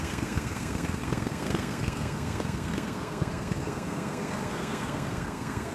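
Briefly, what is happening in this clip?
Wind buffeting the microphone of a moving e-bike, a loud steady rumble, mixed with the engine noise of motorcycle sidecar tricycles in the traffic ahead.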